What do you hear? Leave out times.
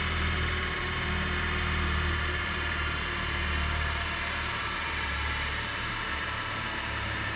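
Car engine idling on a rolling-road dyno over a steady rushing noise, with a faint whine that falls slowly in pitch as the rollers and wheels coast down.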